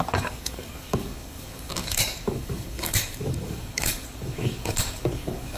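Kitchen shears snipping through a whole fish, one sharp snip about every second from about two seconds in. A few lighter knocks come first.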